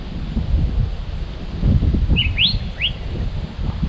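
A bird calling three short rising chirps in quick succession about two and a half seconds in, over a steady low rumbling noise.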